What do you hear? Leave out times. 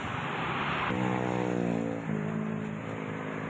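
Busy highway traffic: large intercity coach buses and motorcycles passing close by, a continuous mix of engine noise and tyre roar. Several times a vehicle's engine note slides in pitch as it goes by.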